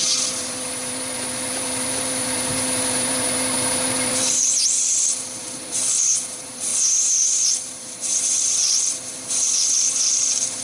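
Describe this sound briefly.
Chinese mini lathe running with a steady hum and whine while a carbide-insert tool turns a brass bar.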